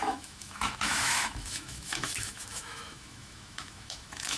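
A paper mailing envelope rustling as it is handled, then scissors cutting into its edge in several quick snips near the end.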